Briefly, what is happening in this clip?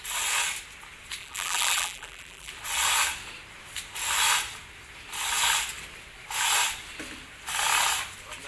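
Repeated scraping strokes of a long-handled tool digging packed mud out from between the track rollers of a bulldozer undercarriage.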